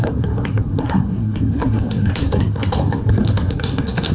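Irregular small clicks and taps of a plastic Hiya Toys Ghidorah action figure's wing joints and parts being handled and folded, over a faint steady low hum.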